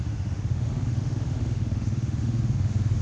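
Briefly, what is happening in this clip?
A low engine drone, growing steadily louder.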